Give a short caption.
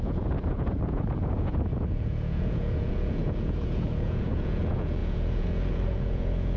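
KTM 390 Adventure's single-cylinder engine running as the motorcycle is ridden, mixed with heavy wind noise on the microphone.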